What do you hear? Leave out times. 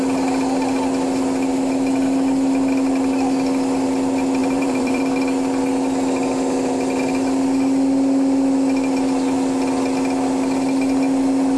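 Fishing boat's machinery running with a steady, unchanging drone and a constant pitched hum.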